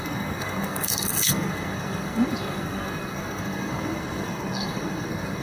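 A person biting into a crisp slice of green mango, with one crunching bite about a second in, then chewing, over a steady low background hum.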